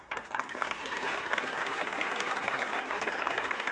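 Audience applauding: a few separate claps at the start that swell within about a second into full, steady applause.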